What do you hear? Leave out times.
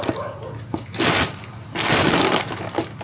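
Large foil balloon crinkling and rustling as it is pressed by hand to squeeze the air out through a pipe.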